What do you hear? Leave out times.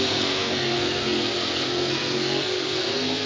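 Modified pickup pulling truck's engine under full throttle as it drags a weight-transfer sled.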